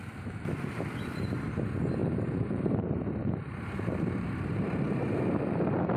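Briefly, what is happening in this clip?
Wind buffeting a phone's microphone on a moving two-wheeler, over the bike's engine and road noise.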